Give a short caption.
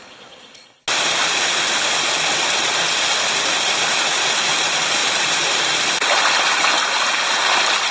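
Rushing water of a waterfall, a steady even roar.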